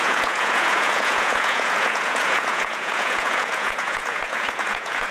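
Audience applauding, a dense wash of clapping that thins out about halfway through into scattered separate claps.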